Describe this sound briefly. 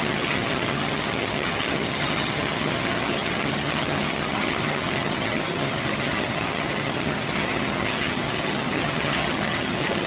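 Heavy rain falling steadily: a dense, even hiss with scattered sharp drop ticks.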